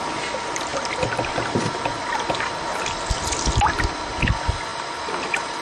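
Canoe paddle strokes in calm water: small drips and splashes over a faint hiss, with two louder low thumps a little past the middle.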